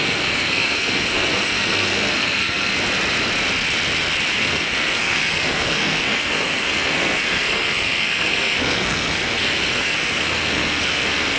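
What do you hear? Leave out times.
Onboard sound of a Slow Stick electric RC plane in flight, heard through a keychain camera mounted on it: a loud, steady rush of propeller and wind noise over the electric motor's drone.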